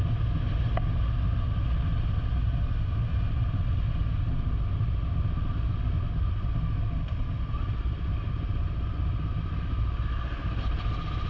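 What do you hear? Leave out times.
Honda motorcycle running at a steady pace with a constant low rumble.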